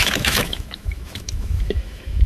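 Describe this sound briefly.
Rock and gritty dirt scraping and clattering in several bursts as a chunk of jasper is worked out of the ground and handled.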